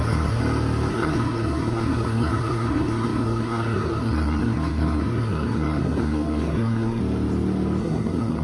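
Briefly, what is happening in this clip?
A boat's outboard motor running steadily at cruising speed, with water rushing along the hull as the boat moves.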